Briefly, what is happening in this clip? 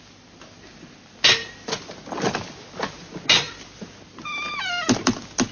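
A string of scattered knocks and thuds.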